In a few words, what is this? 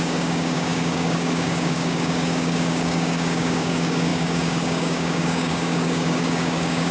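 motor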